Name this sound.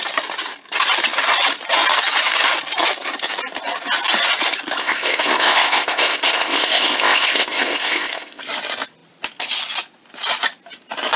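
balloons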